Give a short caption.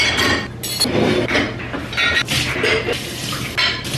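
Dishes and cutlery clinking and clattering as they are rinsed at a kitchen sink and loaded into a dishwasher, with a couple of heavier knocks.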